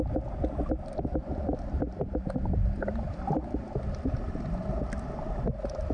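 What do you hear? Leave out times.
Muffled underwater sound picked up by a camera held just below the surface while snorkeling: a steady low rumble of moving water with many small crackling clicks and gurgles.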